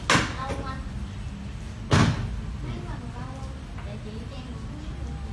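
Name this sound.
treatment table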